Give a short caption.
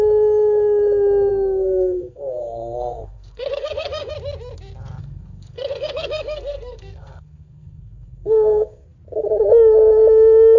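Puter pelung, a domestic ringneck dove, giving its long drawn-out 'crying' coo: a held note that slowly falls in pitch.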